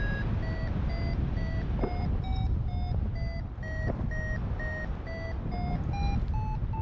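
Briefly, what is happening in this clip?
Paragliding variometer beeping: a continuous run of short beeps whose pitch slowly rises and falls, tracking the glider's climb and sink, over heavy wind noise on the microphone.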